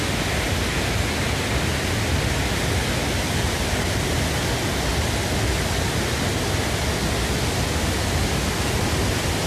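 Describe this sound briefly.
Wide curtain waterfall in heavy flow, water pouring over a rock ledge into a churning pool: a steady, even rush with a deep low-end rumble.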